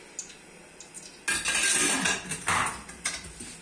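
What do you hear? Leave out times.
Metal pots, pans and utensils clanking and clattering in separate bouts.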